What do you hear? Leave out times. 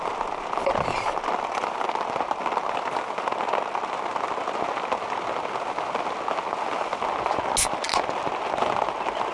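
Steady rain pattering down, a dense patter of small drops. A few sharp clicks stand out over it.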